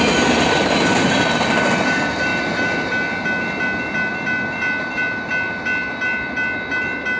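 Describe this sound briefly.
Freight train cars rolling past a grade crossing, wheels rumbling and clattering on the rails, with the crossing bell dinging steadily.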